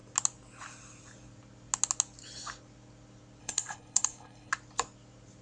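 Computer keyboard clicks: single key presses and quick runs of two to four, irregularly spaced.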